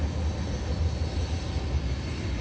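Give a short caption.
Freight train cars rolling past on the rails.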